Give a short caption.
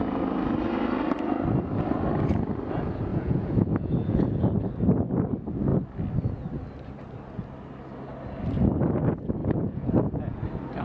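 Bölkow Bo 105 helicopter flying aerobatic manoeuvres: rotor and twin turbine engines heard from the ground, the sound swelling and shifting as it turns.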